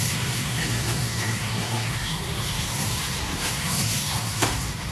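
Electric RC buggies racing on a dirt track: faint rising and falling motor whines over a steady low hum, with two sharp clacks near the end.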